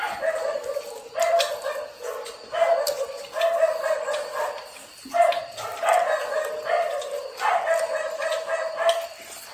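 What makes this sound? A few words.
dog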